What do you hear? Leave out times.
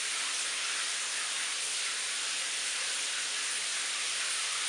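Shower running.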